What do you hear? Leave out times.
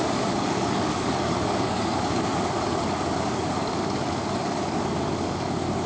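Small engine of a wooden outrigger fishing boat running steadily at an even pitch.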